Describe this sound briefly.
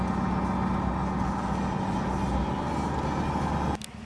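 Engine and road noise inside a moving car, loud and steady.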